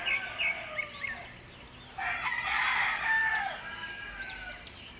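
A rooster crowing once, a long call starting about two seconds in, with short high chirps around it.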